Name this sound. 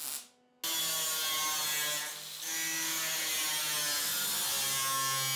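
MIG welder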